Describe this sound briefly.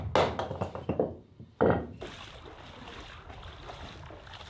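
A knife being batoned with a wooden stick through a piece of firewood to split kindling.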